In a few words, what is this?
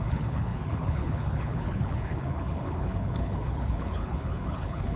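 bird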